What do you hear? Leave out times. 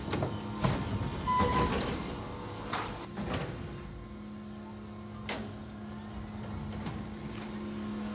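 Electric Mack LR New Way Sidewinder side-loading garbage truck humming steadily while working at the curb, with scattered knocks and clanks.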